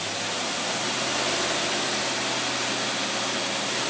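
Engine fed by a Predator carburetor running steadily under dyno load near 2,000 RPM, with a steady hiss over the engine note. The engine's pitch steps up slightly about a second in.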